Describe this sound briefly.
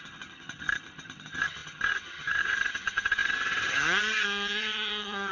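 50cc motorcycle engine revving in quick throttle blips.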